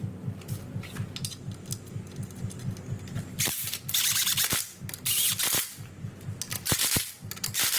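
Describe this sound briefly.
Cordless impact driver running bolts into a go-kart's rear bearing cassette bracket.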